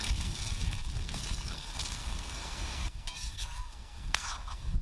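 Wind buffeting the microphone as a heavy, uneven low rumble, with a steady hiss over the first three seconds or so.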